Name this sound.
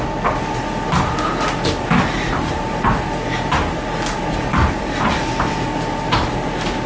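footsteps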